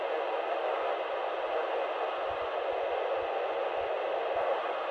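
FM radio receiver hissing with steady static through its speaker, squelch open on the ISS amateur repeater downlink, 437.800 MHz, with no voice coming through.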